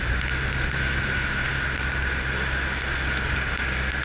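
Steady low hum of a motorboat's engine running under way, mixed with wind and water noise and a few faint ticks.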